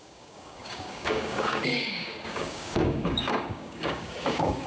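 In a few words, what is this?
door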